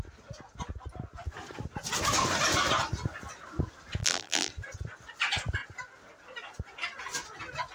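A flock of Fayoumi chickens clucking and calling in short, scattered bursts, with a louder noisy flurry about one and a half seconds in.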